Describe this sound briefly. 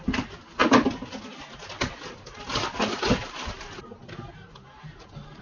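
Handling of raw oxtail pieces: light knocks and rustles as they are lifted off a tray and put into a plastic bowl.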